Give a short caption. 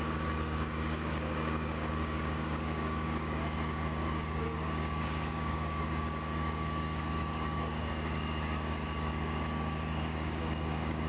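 Crane truck's engine running steadily at a constant speed, a low, even drone.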